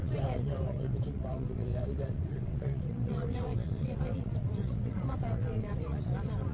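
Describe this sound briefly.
Steady low drone of a jet airliner's cabin, with talking voices over it throughout.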